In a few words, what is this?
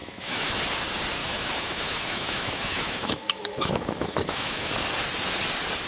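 electric drill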